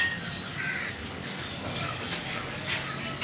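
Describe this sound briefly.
Crows cawing several times in short, harsh calls, mixed with scrapes and knocks of knife work on mutton.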